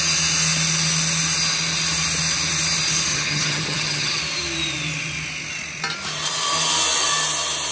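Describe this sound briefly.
Electric wet tile saw cutting concrete pavers.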